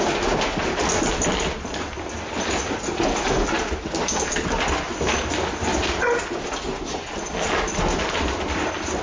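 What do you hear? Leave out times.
Two dogs playing together, whining and yipping over scuffling on the carpet. A couple of knocks come first.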